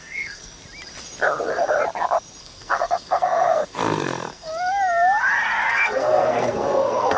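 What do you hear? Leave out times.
Apes calling.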